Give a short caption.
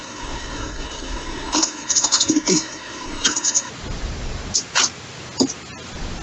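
Computer keyboard typing in short, irregular runs of sharp key clicks, with the odd mouse click.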